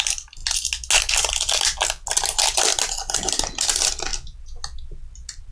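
Trading cards being handled by hand: a quick, busy run of rustles and clicks for about four and a half seconds, then a few faint ticks.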